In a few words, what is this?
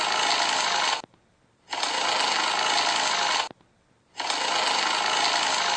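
dragonfly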